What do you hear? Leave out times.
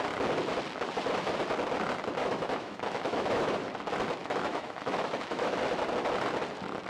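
A long string of firecrackers going off in one dense, unbroken crackle, loud and steady throughout.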